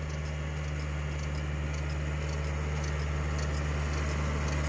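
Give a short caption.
Tractor engine running steadily under load as it tows a compost spreader, with the spreader's mechanism rattling and clicking as it flings compost.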